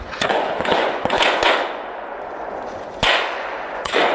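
Scattered rifle shots: a quick cluster of sharp cracks in the first two seconds, then three more spaced about a second apart, each trailing off in an echo.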